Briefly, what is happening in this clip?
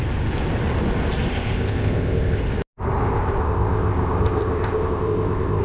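Steady wind rushing over the camera microphone while riding a touring bicycle along a highway.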